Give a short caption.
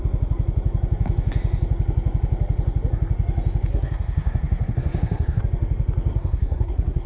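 Small motorcycle engine idling at a standstill, with an even, rapid low putter.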